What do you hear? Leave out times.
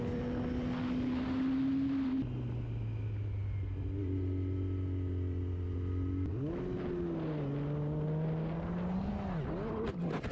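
Sport motorcycle engine running hard over wind rush.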